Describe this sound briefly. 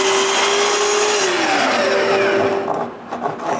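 Festool Kapex sliding miter saw running and cutting wood.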